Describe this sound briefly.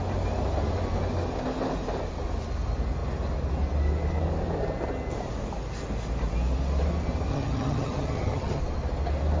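Heavy diesel dump-truck engines running, a low rumble that swells and eases.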